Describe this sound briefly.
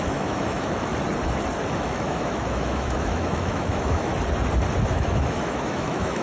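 Muddy flash-flood water rushing across flat desert ground, a steady loud wash of noise, with wind gusting on the microphone as low rumbles.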